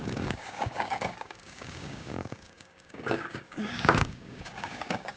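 Handling noise of small craft supplies: irregular rustling, scraping and light knocks as a paperclip, thread and crimp bead are handled over a table, with a louder cluster of rustles a little past the middle.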